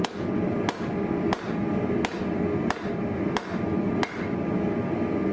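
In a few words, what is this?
hammer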